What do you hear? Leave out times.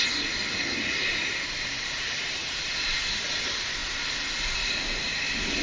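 Small narrow-gauge steam tank locomotive with its cylinder drain cocks open, giving a steady, high steam hiss, with a few soft chuffs as it creeps forward.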